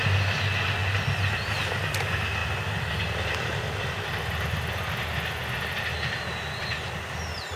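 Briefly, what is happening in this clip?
JR KiHa E130-series four-car diesel multiple unit running past and away, its diesel engines' low drone and the rail noise fading steadily as it goes.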